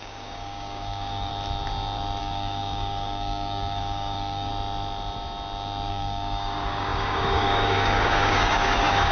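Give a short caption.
Ominous horror-film drone.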